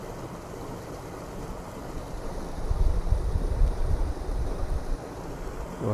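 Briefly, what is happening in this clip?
Stream water running steadily.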